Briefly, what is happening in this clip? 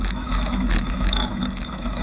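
Ride noise of a bicycle being pedalled.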